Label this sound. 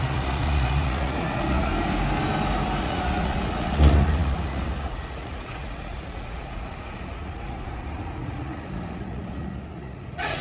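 garbage truck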